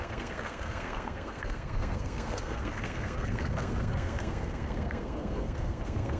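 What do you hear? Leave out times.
Wind buffeting the microphone while riding a mountain bike, with the tyres rumbling over a rough trail and scattered small clicks and rattles.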